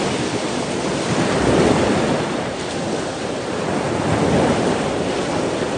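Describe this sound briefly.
Ocean surf breaking and washing up a sandy beach, a steady rushing that swells and eases with the waves, with wind buffeting the microphone.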